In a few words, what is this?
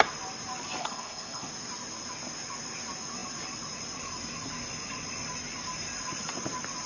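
electric stapler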